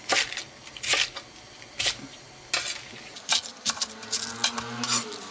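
Chef's knife slicing lengthwise through a napa cabbage heart and knocking on a wooden surface: a series of sharp, crisp cuts, about one a second at first, then a few in quicker succession past the middle.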